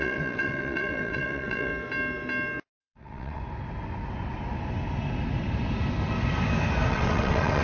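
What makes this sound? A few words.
level crossing bell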